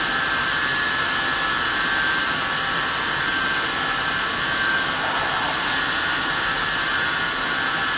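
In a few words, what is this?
CNC mill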